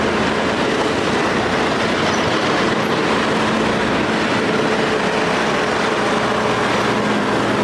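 Heavy vehicle on the move: a steady, loud rumble and rushing noise with a faint low hum under it.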